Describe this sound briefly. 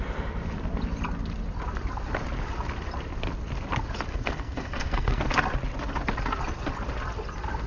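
Mountain bike descending a rough, rocky trail: tyres rolling over rock and the bike's chain and frame rattling, with frequent clicks and knocks over a steady low rumble.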